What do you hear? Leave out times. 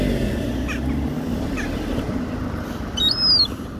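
Cars driving past a flock of herring gulls.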